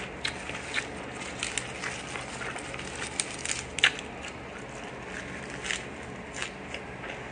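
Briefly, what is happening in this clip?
A person chewing and biting crisp raw vegetables, a green lettuce leaf among them: irregular crunches and crackles.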